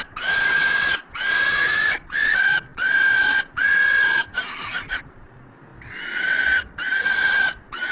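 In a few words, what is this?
peregrine falcon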